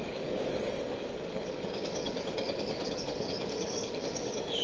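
Go-kart running at speed, heard from a camera mounted on the kart: a steady, rough engine drone, with a brief high squeal near the end.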